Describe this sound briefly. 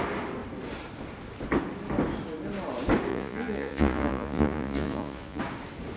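Thuds and slams of an MMA fight in a cage: strikes landing and fighters going down on the mat. There are many sharp impacts, in clusters, over continual voices.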